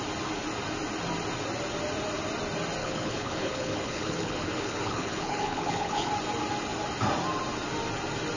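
Steady restaurant background noise, an even hiss and hum, with faint distant voices and one sharp click about seven seconds in.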